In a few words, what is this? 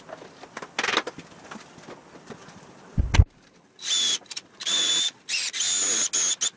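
woodworking tools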